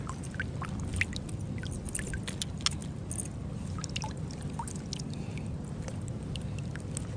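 Small water sounds at the lake's edge: light drips, splashes and sloshing with scattered small clicks over a low steady rumble. Near the end the background changes to a low hum.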